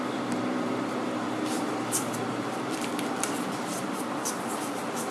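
A hand-held stack of trading cards being flicked through, the cards sliding and snapping against one another in quick light clicks, thickest from about one and a half seconds in, over a steady low hum.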